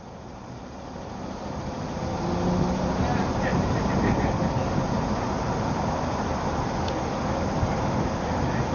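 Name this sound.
car engine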